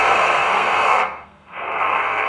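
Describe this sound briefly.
Soviet R-250 military shortwave receiver hissing with static through its loudspeaker, with weak reception on a plain wire antenna.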